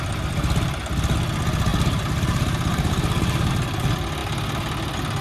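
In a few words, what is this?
tractor engine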